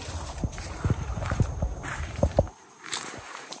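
Footsteps of a person walking over grass and garden ground, soft steps about two a second. A low rumble on the microphone drops out about three-quarters of the way through.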